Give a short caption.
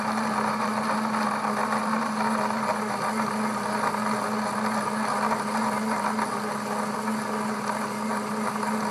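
Pampered Chef Cooking Blender running its smoothie program.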